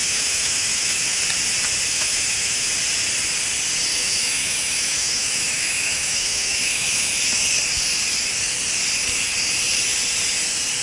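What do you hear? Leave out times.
Instant Pot electric pressure cooker venting steam through its release valve, a steady hiss as its pressure is let out.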